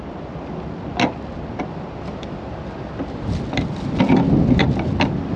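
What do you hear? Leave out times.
Irregular clicks and plastic rattles of a plastic pool wall fitting being handled and turned by hand.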